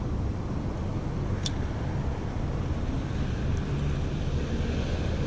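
Steady low rumble of road traffic with car engines running, and one brief faint click just under one and a half seconds in.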